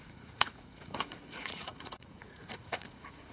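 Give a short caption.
Ramrod pushing a patched round ball down a muzzleloader barrel. It makes scattered light clicks and a few short rasping strokes.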